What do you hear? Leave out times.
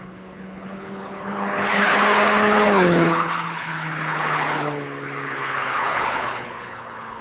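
VW Scirocco 2.0 TSI turbocharged four-cylinder with an iPE valvetronic exhaust (cat-pipe and valvetronic muffler) driving past at a steady engine speed.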